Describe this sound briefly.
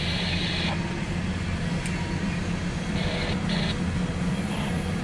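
Empty coal hopper cars of a CSX freight train rolling past: a steady rumble of wheels on rail.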